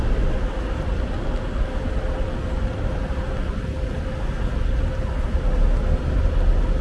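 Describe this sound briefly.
Urban street ambience: a steady low rumble of road traffic, with a faint steady hum through the first two-thirds.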